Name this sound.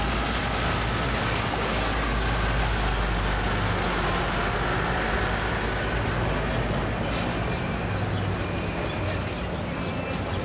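motorboat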